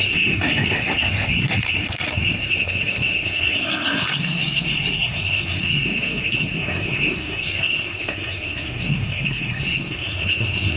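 Steady high chirring of crickets at night, with a few sharp clicks about one and a half seconds in and two low, drawn-out calls in the distance.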